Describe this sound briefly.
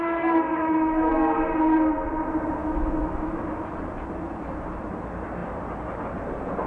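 C&O H-6 No. 1309, a 2-6-6-2 Mallet steam locomotive, sounding its steam whistle.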